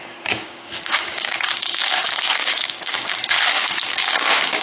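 Foil wrapper of a Panini Select hockey card pack being torn open and crinkled by hand, a dense run of sharp crinkles from about a second in.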